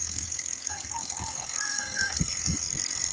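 A bicycle rolling along a concrete road, picked up by a phone fixed to the handlebars: a steady low rumble of tyres and wind with a couple of short knocks from the bike around the middle.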